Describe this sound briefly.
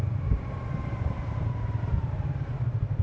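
Yamaha R6 inline-four sport-bike engine running steadily at moderate revs while the motorcycle cruises.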